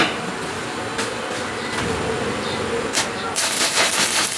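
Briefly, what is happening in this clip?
Arc welding on steel tubing.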